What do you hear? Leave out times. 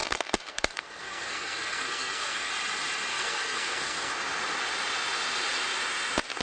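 Two Jorge SOS ground firework fountains burning.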